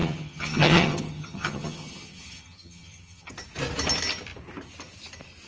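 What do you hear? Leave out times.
Metal bolt and latch on a wooden double door clinking and scraping as it is unfastened and the door swung open.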